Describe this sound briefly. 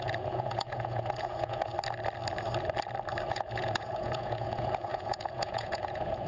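Engine of an off-road vehicle running steadily at an even pitch while driving over a rough dirt trail, with frequent rattles and knocks from the bumps.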